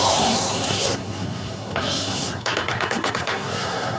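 Chalk on a blackboard: a hissing scrape over the first second, a sharp tap and short scrape about two seconds in, then a quick run of about ten sharp taps near the end.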